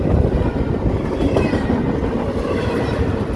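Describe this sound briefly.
CSX double-stack intermodal freight train passing at speed on the next track: a steady, loud rumble of wheels on rail.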